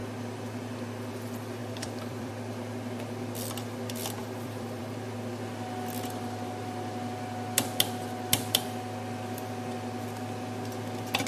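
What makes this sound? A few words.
clicks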